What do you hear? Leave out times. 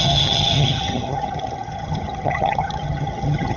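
Scuba diver breathing through a regulator underwater.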